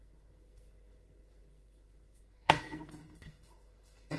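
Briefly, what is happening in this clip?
A plate handled and set down inside a microwave oven.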